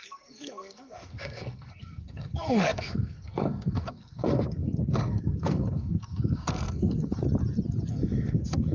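Voices talking, over a low rumble that sets in about a second in, with a few sharp knocks.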